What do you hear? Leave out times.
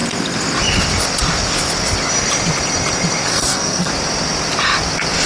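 Insects droning steadily in a high, even tone, with scattered small clicks and soft mouth sounds of someone tearing and chewing cooked chicken.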